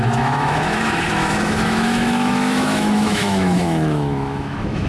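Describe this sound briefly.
Rally cars driven hard past the spectators one after another, each engine revving high, the note climbing through a gear and dropping at each shift.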